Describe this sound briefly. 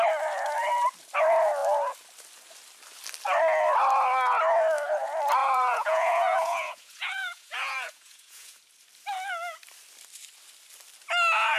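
Young rabbit hounds baying on a rabbit trail: a string of loud howling bays, some long and drawn out, others short with a wavering pitch. They come in bouts with brief gaps.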